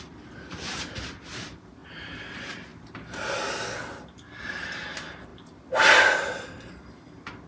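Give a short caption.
A man breathing hard while holding bodybuilding poses: about seven sharp, breathy inhales and exhales.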